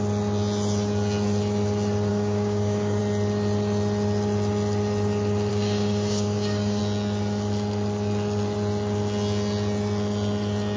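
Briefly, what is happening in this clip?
Spindle moulder running with a Steff 2034 power feeder driving boards past the cutter block: a steady machine hum, with the cutting noise of the cutters taking wood swelling and fading several times as boards go through.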